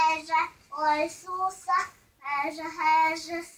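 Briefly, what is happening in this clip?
A little girl singing a Christmas carol (koliadka) alone in a high child's voice, in short phrases with breaths between them.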